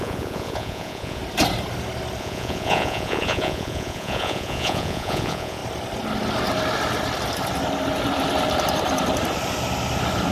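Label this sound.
skid steer loader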